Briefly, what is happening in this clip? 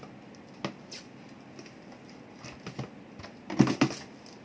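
Cardboard shipping box wrapped in plastic film being handled and set down on a desk: scattered light knocks and rustles.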